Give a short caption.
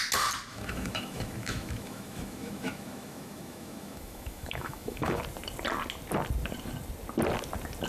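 Bites and chewing of crisp deep-fried young hairtail (풀치), crunching in irregular bursts.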